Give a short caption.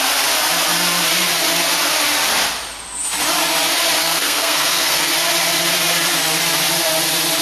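Home-built quadcopter's four motors and propellers spinning up and whirring in flight, their pitch wavering constantly as the flight controller keeps changing motor speeds. Typical of early PID tuning that the builder finds way too sensitive.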